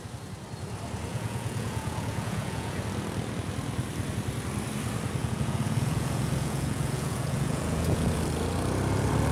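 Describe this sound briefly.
Motorcycle engine running while riding along a street, with road and traffic noise.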